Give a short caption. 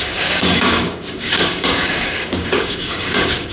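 Hands kneading soft gulab jamun dough in a stainless steel bowl.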